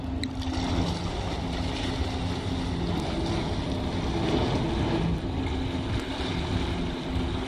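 Tugboat's diesel engine running under way with a steady low drone, mixed with wind noise on the microphone.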